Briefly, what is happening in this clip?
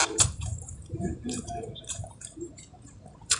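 Close-miked wet chewing and lip-smacking of a man eating nasi Padang (rice with curried dishes) by hand.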